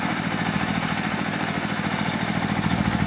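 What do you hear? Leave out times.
KRT 140 small tractor's engine running steadily while it pulls a plastic-mulch laying rig.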